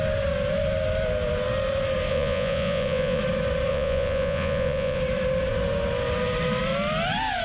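FPV quadcopter's electric motors whining at a steady pitch, swooping up and back down once near the end as the throttle is opened and eased off. Wind rushes over the onboard microphone underneath.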